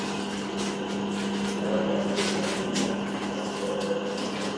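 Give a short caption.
Steady low electrical hum with scattered light taps and clicks from baked buns being handled and pulled apart on a plate.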